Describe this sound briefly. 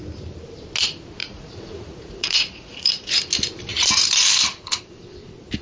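Scattered sharp clinks and taps of small hard objects at irregular intervals.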